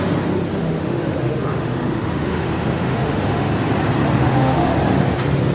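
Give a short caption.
Steady low rumble of road traffic, with no distinct sudden sounds standing out.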